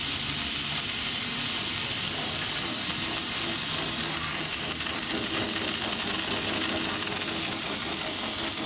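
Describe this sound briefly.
Steam locomotive venting steam: a steady hiss that starts abruptly.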